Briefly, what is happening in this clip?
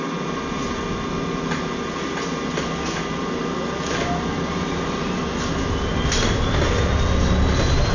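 Inside a Scania electric bus: a steady hum of the idling bus's electrics and air conditioning.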